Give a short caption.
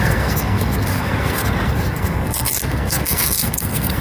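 Masking tape being peeled off a painted plastic prop, faint.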